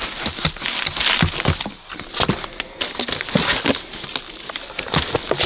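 Irregular clicks, knocks and rustles of footsteps and handling among the logs and forest litter at a bear bait pile.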